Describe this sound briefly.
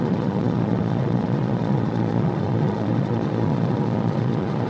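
Car driving steadily, heard from inside the cabin: even engine and tyre-on-road noise with a steady low drone.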